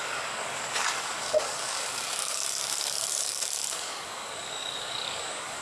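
A grasshopper's dry, high-pitched raspy buzz lasting about a second and a half, starting about two seconds in and cutting off sharply; a single faint click comes shortly before it.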